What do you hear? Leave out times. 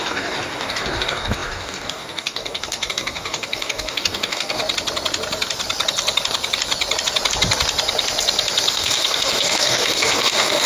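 Small live-steam garden-railway locomotive, a rebuilt Mamod SL1, working with rapid, even exhaust beats, along with hissing steam and the rattle of a train of small tipper wagons on the track.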